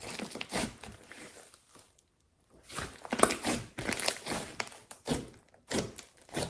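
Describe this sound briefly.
Hands kneading, squeezing and stretching a large mass of clay-mixed slime: bursts of wet squelching and crackling with short pauses between squeezes.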